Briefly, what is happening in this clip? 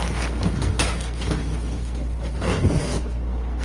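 Crinkly packing wrap around a beer glass rustling and crackling in irregular bursts as the glass is lifted out of a box and unwrapped.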